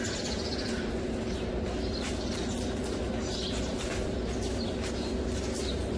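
Small birds chirping now and then over a steady low hum, with a few faint sharp ticks.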